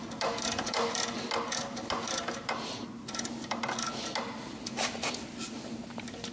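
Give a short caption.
Socket ratchet clicking in quick runs with pauses between, as the exhaust's mounting bolt is undone.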